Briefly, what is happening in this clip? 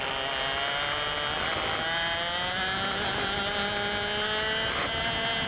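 IAME X30 125cc two-stroke kart engine at racing speed, heard from on board the kart.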